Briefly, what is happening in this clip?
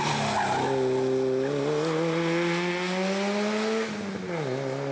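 Hill-climb race car's engine running at high revs.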